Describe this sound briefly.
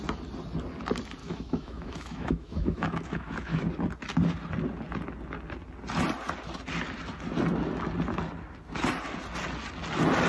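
Soapy, paste-loaded sponges squeezed and worked by rubber-gloved hands in a basin of sudsy rinse water.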